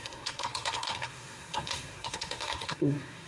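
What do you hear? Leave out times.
Computer keyboard typing.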